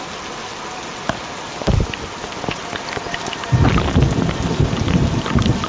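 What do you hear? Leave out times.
Electric multiple-unit trains running through a station in rain.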